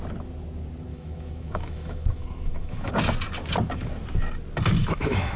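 A few sharp knocks and clicks of gear being handled in a small boat, the loudest about four and a half seconds in, over a steady high-pitched insect drone.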